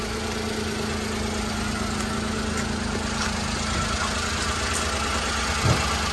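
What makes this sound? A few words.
truck engine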